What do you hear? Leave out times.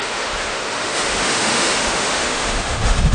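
Strong wind gusting and buffeting the microphone over a steady rush of choppy lake water.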